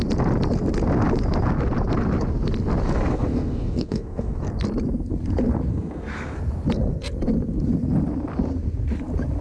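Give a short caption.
Heavy wind buffeting the microphone of a camera on a hardtail mountain bike riding fast down a rough dirt track, with frequent sharp rattles and knocks from the bike over the bumps.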